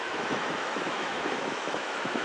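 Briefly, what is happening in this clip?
Jet engines of an Airbus A310-300 running at low power as the airliner rolls out along the runway after landing: a steady rushing jet noise.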